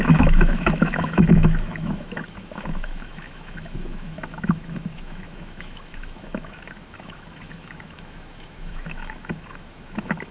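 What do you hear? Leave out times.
Sea kayak paddling.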